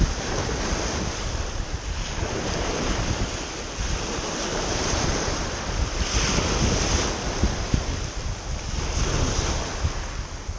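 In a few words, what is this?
ocean waves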